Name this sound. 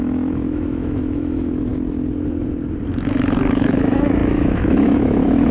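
motorcycle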